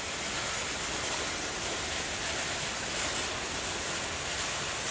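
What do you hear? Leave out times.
A Class 66 diesel-hauled freight train of hopper wagons rolling away along the track, heard as a steady noise of wheels on rail.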